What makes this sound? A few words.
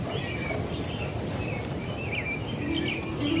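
bird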